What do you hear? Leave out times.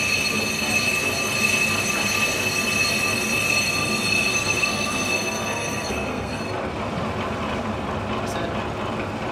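Brake disc spinning in a lathe while the cutting tool skims its braking face.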